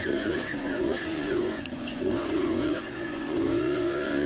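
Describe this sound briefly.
Trail motorcycle engine running hard, its pitch rising and falling again and again as the throttle is worked.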